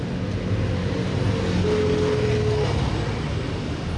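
Street traffic with a car passing, swelling midway and then fading. About two seconds in, one second-long ringback tone sounds from a phone's speaker as an outgoing call rings.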